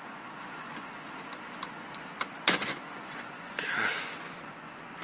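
Plastic clicks and scraping as the BMW Z4's center dashboard air vent housing is worked out of the dash by hand. A sharp click about two and a half seconds in is the loudest sound, and a short scrape follows about a second later, over a steady low hum.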